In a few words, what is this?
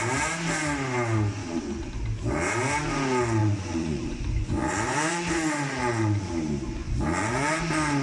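car exhaust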